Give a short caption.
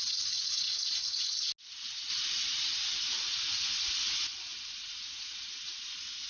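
Aluminium pressure cooker at full pressure letting off steam through its valve: a loud, steady hiss.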